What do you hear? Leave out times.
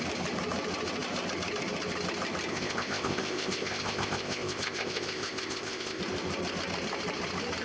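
Hydraulic excavators' diesel engines running steadily as the machines work.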